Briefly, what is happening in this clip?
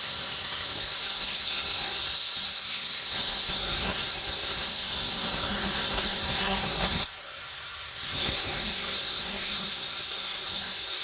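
Electric angle grinder with a thin disc grinding a steel blade strip, a steady high grinding noise.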